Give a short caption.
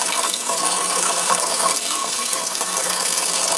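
Bath tap running, water pouring steadily into a filling bathtub.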